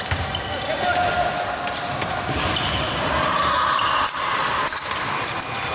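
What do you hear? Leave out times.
Echoing sports hall with épée fencers' footwork: repeated thuds of feet on the piste over a wooden floor, with short high squeaks among them.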